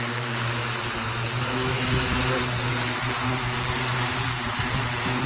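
Yangda Sky Whale electric VTOL drone's propellers running steadily under multi-rotor power: a loud, even drone with a constant low hum under a wide rush of propeller noise.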